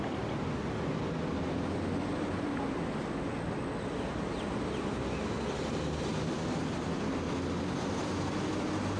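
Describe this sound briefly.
Steady airport apron rumble from aircraft engines.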